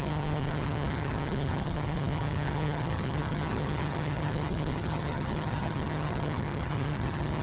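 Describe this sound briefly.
Diesel engines of parked semi trucks idling, a loud, steady low rumble that holds one pitch with no revving.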